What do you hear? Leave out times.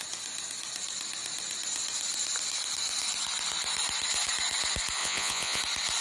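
500-watt handheld laser welder welding galvanized steel.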